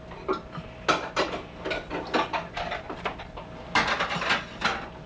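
Irregular clinks, clatters and crunches of popcorn being eaten off a plate, coming in short clusters roughly once a second.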